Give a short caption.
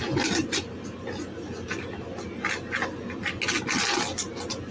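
Small hard objects being handled on a tabletop: scattered clicks, clinks and scrapes.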